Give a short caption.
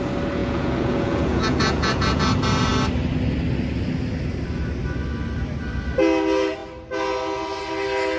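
Trucks rumbling past in a convoy.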